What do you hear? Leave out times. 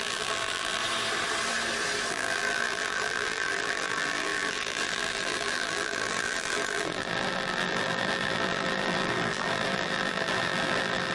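Homemade dowel-rounding machine running, its one-horsepower high-speed electric motor belt-driving a cutter head that shaves hard, dry mahogany sticks round as they are fed through. It makes a steady machine whir, and the cutting noise changes several times as sticks go into and come out of the cutter.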